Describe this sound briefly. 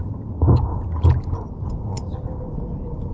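Water splashing and sloshing against a kayak hull at the waterline as a hooked reef shark thrashes alongside.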